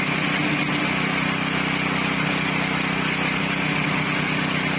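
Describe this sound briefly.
Truck-mounted concrete pump's diesel engine running steadily at constant speed while pumping concrete through the boom hose.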